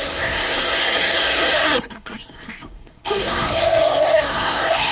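Cordless drill driving #8 self-tapping screws into a plastic center console. Its motor runs in two bursts of about two seconds each, with a short pause between them, and the whine jumps briefly in pitch just before the second burst stops.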